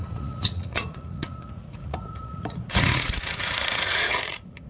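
Light metallic clicks of a socket being fitted onto an 8 mm bolt. About three seconds in, a small power tool runs for about a second and a half, backing the bolt out of the crankshaft position sensor.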